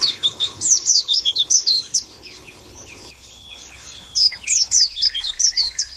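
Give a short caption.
White-eye (pleci) singing in repeated bursts of fast, high twittering chirps.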